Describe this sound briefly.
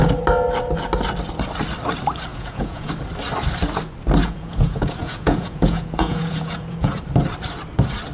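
A metal spoon stirring a wet flour-and-bean batter in a stainless steel bowl, scraping and clinking against the bowl's sides, with the bowl ringing briefly a few times.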